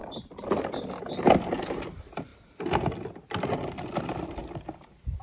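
A hand rummaging through loose coloured powder and toy cars in a plastic tub: rustling and scraping in several bursts, with small clicks as the cars knock together and against the plastic.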